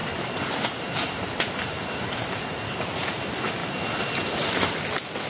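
Footsteps and the rustle of leaves and undergrowth brushing past as people push along an overgrown jungle trail, a steady rustling rush with a few sharp snaps or crunches underfoot. A thin, steady high whine runs underneath.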